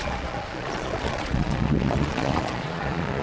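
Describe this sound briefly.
Water slapping and splashing against a plastic kayak's hull as it rocks on a jet ski's wake, with wind buffeting the microphone.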